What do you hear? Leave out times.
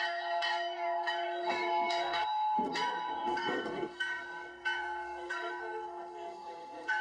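Greek Orthodox church bells ringing.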